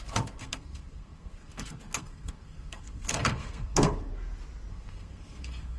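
A car fridge slide on new heavy-duty ball-bearing drawer slides being pushed in and pulled out by hand. Metal clunks and clicks come through the first four seconds, then a softer hiss near the end.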